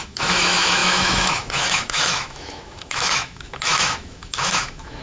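Small electric motors of a Mould King pneumatic crane truck, built from building blocks, running under remote control while the crane holds up a load of two battery boxes: a steady whirr for about a second, then several short spurts and sharp clicks as the controls are worked.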